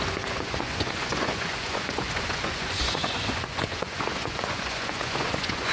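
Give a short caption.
Heavy rain falling steadily, a dense hiss of many small drops.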